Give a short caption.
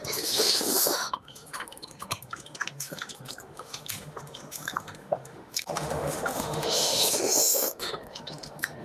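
Close-miked wet eating sounds of two people eating soupy seblak noodles: chewing, small mouth clicks, and slurps of the noodles.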